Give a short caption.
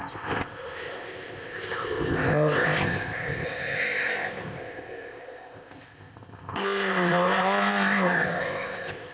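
Two-stroke snowmobile engines revving hard and falling back again and again in rising and falling pitch as the sleds ride and jump. The sound breaks off and restarts abruptly several times.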